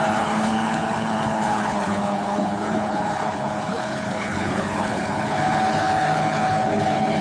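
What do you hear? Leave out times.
Outboard motor of a racing river longboat running flat out at a steady high pitch.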